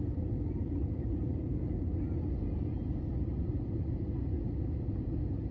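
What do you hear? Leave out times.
Airbus A320 cabin noise on the landing approach, heard from a window seat beside the engine: a loud, steady roar of jet engine and airflow, heaviest in the low end, with a faint steady hum above it.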